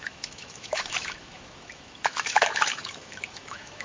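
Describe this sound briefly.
Shallow stream water trickling.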